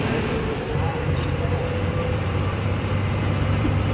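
Bus engine and tyre noise heard from inside the driver's cabin while cruising on the highway: a steady low drone with a constant hum above it.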